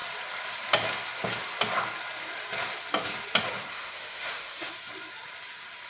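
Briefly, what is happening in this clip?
Chicken and bell peppers sizzling in a nonstick wok over a gas flame while being stir-fried.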